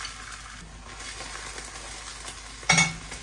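Beaten egg sizzling in a hot cast iron skillet, with a short metallic clank of a slotted metal spatula against the pan about two and a half seconds in.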